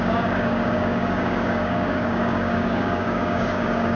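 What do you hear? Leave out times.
Boat engine running at a steady drone, heard from on board with water noise.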